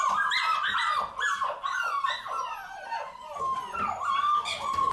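A litter of Collie puppies whimpering and squealing, many high, falling calls overlapping one another, loudest in the first second or so.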